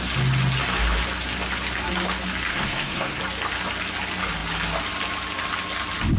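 Fountain water jets spraying and splashing steadily into the basin, a hiss like rain, with faint low tones underneath. A sudden loud low boom comes near the end.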